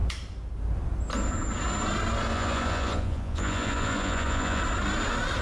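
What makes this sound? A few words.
cordless drill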